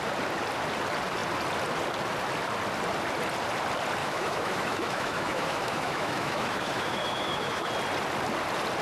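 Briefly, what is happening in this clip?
Steady rushing of running water, even in level.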